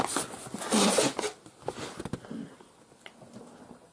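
A sheet of paper rustling as a letter is handled and passed over. The rustling is loudest in the first second and a half, then thins to a few soft clicks and knocks.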